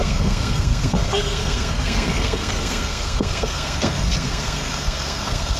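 Steady low rumbling background noise, with a few light knocks and scrapes as plastic scooter body panels are handled and worked by hand.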